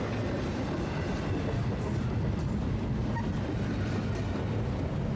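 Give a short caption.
Double-stack intermodal freight train's container-laden well cars rolling past close by: a steady, loud rumble and clatter of steel wheels on the rails.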